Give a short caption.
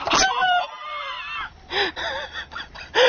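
A man gasping and panting in short, breathless, voiced bursts, repeated several times, out of breath with excitement over a big fish.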